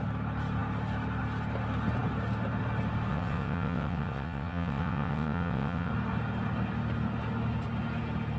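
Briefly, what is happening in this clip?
Engine of a small motor vehicle running at a steady cruise with a constant low drone, mixed with road and wind noise, heard from inside the cab while driving.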